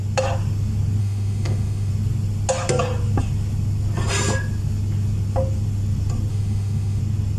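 Black plastic spatula knocking and scraping against a stainless steel frying pan while stirring broccoli in butter: irregular light knocks, a cluster about two and a half seconds in and a longer scrape a little later, over a steady low hum.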